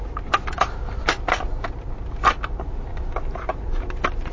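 Hard plastic parts of a JET CEDA blaster body clicking and knocking irregularly as the two halves are worked together and slid into place against the resistance of the bolt sled.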